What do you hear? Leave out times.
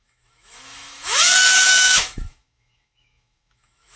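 Small brushless (BLDC) motor with a propeller, driven by a homemade ESC, whining as it runs.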